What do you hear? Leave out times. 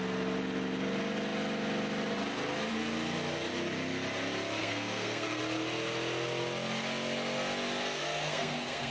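A 6.2-litre LS3 V8 with a VCM 532 cam, swapped into a Toyota 80 Series Land Cruiser, running under load on a chassis dyno.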